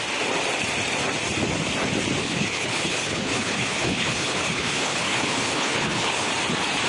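Storm of heavy rain and strong wind: a steady dense rush of rain with wind blowing across the microphone, the rain beating on the plastic sheeting of a bamboo shelter.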